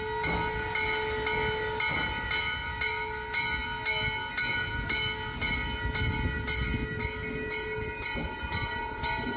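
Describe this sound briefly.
2-6-6-2 steam locomotive standing with steam hissing.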